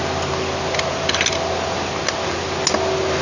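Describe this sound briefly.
A handful of sharp, separate clicks over a faint steady hum.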